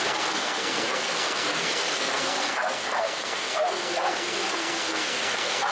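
Ground fountain fireworks (gerbs) burning with a steady, loud rushing hiss of sparks. A few short barks, as of a dog, break in about three to four seconds in.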